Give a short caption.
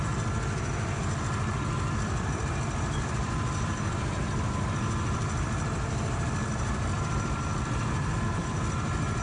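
Farm tractor engine running at a steady speed, a continuous low drone with no change in pitch.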